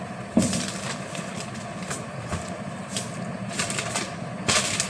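Notebook pages and paper rustling and sliding on a desk as books are moved about, in a few short bursts, over a steady low hum.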